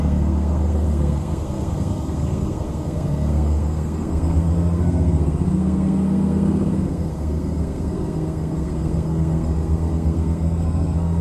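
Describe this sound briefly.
Mercedes-Benz Citaro city bus's diesel engine heard from inside the bus, a loud low drone that rises and falls in pitch as it runs.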